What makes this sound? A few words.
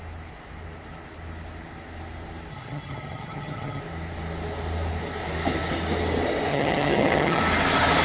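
train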